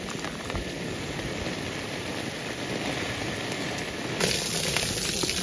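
Steady rain falling, a hiss full of small drop ticks that grows louder about four and a half seconds in.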